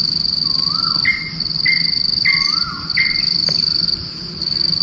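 Steady high-pitched insect trill, as of a cricket, running on without a break, while a bird calls repeatedly: short rising whistles and a series of sharper notes about one every half second or so through the middle of the stretch.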